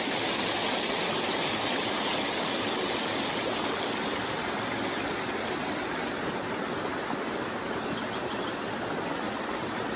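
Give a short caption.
Shallow creek running over flat rocks in small cascades.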